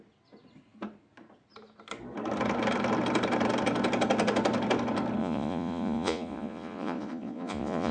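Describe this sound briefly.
Benchtop drill press running with its bit cutting into a hand-held copper lug: a steady motor hum under a fine rapid chatter.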